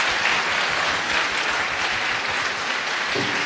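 Large audience applauding, a dense patter of many hands clapping that eases off slightly near the end.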